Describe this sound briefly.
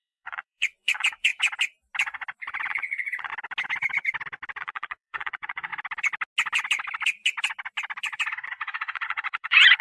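Yellow-vented bulbuls (trucukan) chattering in fast, noisy runs of short notes.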